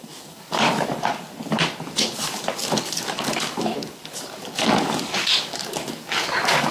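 Plastic dog food bag rustling and crinkling in irregular bursts as puppies nose and push into it.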